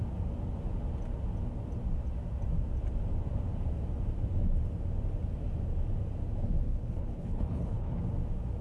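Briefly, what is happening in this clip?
Steady road and tyre rumble inside the cabin of a Honda N-WGN kei car cruising on an expressway, the engine itself hardly heard.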